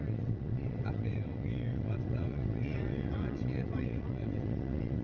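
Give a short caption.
Steady low engine and air noise inside an airliner cabin during the takeoff roll and climb.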